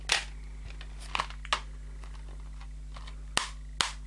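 Plastic Blu-ray case being handled: a few sharp plastic clicks, the loudest near the end as the case is snapped shut.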